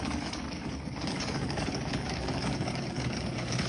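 Rolling suitcase's wheels rattling over a rough concrete lane as it is pulled along at a walk: a steady low rattle.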